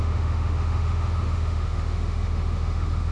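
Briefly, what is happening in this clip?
Step van's engine idling steadily, a constant low hum.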